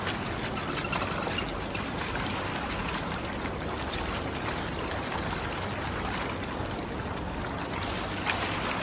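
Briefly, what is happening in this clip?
Lakeshore water trickling and lapping steadily at the water's edge, with a few faint, quick bird trills now and then.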